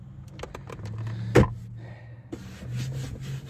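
A few plastic clicks, then one sharp knock near the middle as a 2008 Honda Accord's center-console armrest lid is handled and shut, followed by a hand rubbing over its newly recovered pad, over a low steady hum.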